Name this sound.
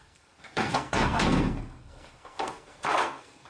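stepladder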